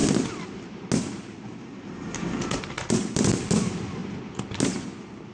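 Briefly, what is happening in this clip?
Aerial fireworks display.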